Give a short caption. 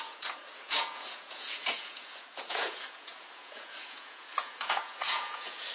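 Loose steel sockets and an extension clinking and rattling in the hands as they are fitted onto the axle nut at the wheel hub, in irregular sharp metallic clicks.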